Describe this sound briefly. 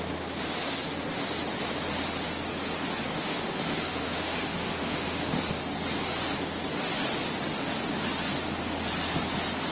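Patrol gunboat under way: wind on the microphone and water rushing past the hull over a steady low drone of its engines.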